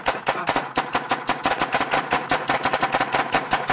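Paintball marker firing compressed-air shots in a rapid, even stream, several a second, that stops right at the end.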